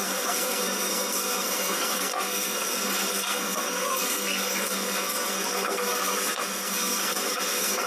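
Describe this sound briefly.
Grooming scissors snipping and a comb working through a rabbit's fur, heard as irregular small clicks over a steady background hum.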